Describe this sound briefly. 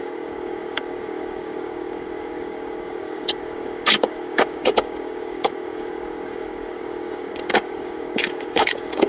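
Hard metal clicks and clinks at irregular intervals, some in quick clusters, over a steady hum: rack hardware and tools being handled during a bike rack installation.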